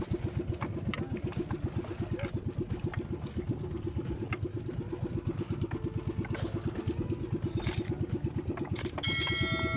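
Outrigger fishing boat's engine running slowly with a rapid, even thudding. About eight and a half seconds in, a short bell-like chime rings over it.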